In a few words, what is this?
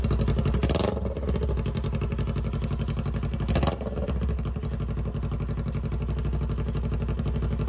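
motorcycle exhaust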